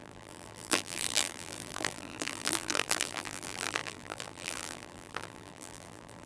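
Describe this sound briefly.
Paper and packaging of a mailed parcel rustling and crinkling as it is opened by hand, with scattered sharp clicks and taps.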